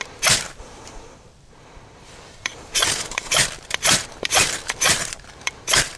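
Rustling, crinkling and scraping of a rucksack's fabric and straps being handled, with scattered sharp clicks. The sounds are sparse and quieter in the first half and come thick and fast from about three seconds in.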